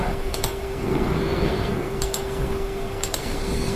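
Three faint computer mouse clicks about a second apart, each a quick double tick, over a low steady hum.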